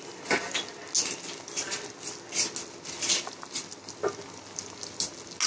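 Mutton gravy boiling in a pot: scattered soft pops at irregular intervals as bubbles burst through the thick masala. A louder burst of sputtering noise comes about five seconds in.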